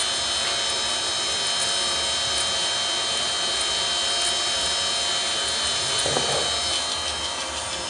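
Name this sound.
jet turbine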